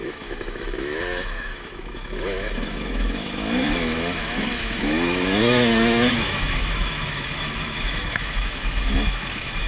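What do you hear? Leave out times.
KTM dirt bike engine being ridden hard.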